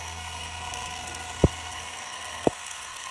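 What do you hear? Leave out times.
Ryobi cordless impact driver's electric motor running steadily under a hiss of water spray, the tool still working with its uncovered battery soaked.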